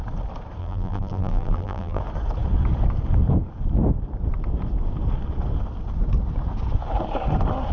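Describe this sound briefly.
Mountain bike rolling over a rocky dirt singletrack: tyres crunching on gravel and stones, the bike rattling and knocking over bumps, with a steady wind rumble on the microphone.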